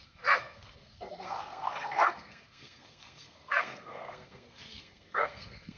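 Pit bull barking: a bark about half a second in, a longer run of barking around one to two seconds, then single barks near four and five and a half seconds.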